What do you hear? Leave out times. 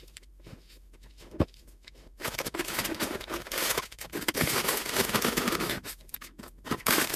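Metal spoon clinking and scraping in a bowl as an energy-ball mixture of oats, nut butter, dried fruit and seeds is tipped in and mixed.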